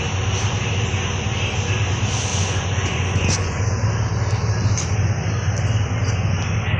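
Steady mechanical drone with a strong low hum and an even hiss over it. A single sharp click about three and a half seconds in.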